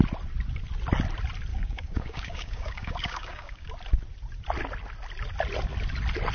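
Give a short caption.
Water splashing and sloshing as someone wades through a shallow pond, pushing an aluminium basin along the water.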